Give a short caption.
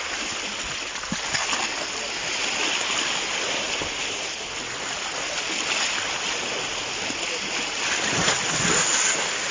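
Fast, churning river water rushing along an eroding earth bank.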